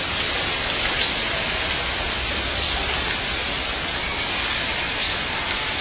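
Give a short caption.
Steady outdoor ambience: an even hiss like rain or rushing water, with short bird chirps scattered through it.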